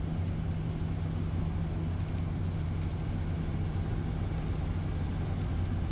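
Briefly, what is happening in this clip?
Leyland Olympian double-decker bus running along the road, heard from inside the saloon.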